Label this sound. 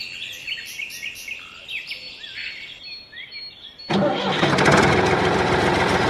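engine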